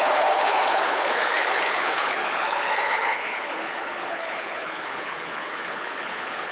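Audience applauding in a concert hall after the performance. The applause is loudest at first and drops suddenly, sounding duller, about three seconds in.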